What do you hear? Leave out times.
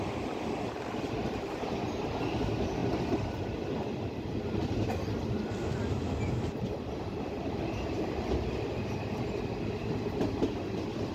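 Passenger train running on the rails, heard through an open coach window: a steady rumble with the clickety-clack of wheels over rail joints.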